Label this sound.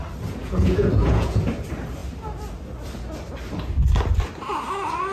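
dog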